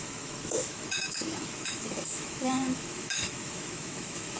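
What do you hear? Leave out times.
Metal spoon clinking and scraping against a stainless steel mixing bowl and a plate as cucumber salad is tossed and served. The clinks are sharp and irregular, with a few louder strikes spread through.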